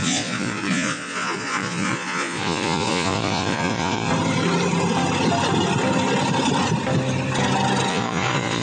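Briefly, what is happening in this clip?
Sonalika farm tractor's diesel engine running.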